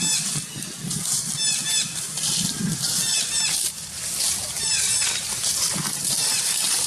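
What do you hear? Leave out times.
Short, high-pitched animal chirps repeated many times in quick clusters, over a steady low hiss.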